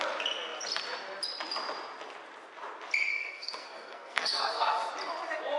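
Basketball bouncing on a wooden gym floor, with short high sneaker squeaks and players' shouts, echoing in a large hall.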